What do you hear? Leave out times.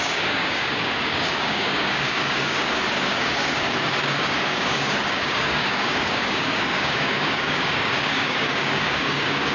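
A steady, even hiss of background noise that holds unchanged, with no distinct events in it.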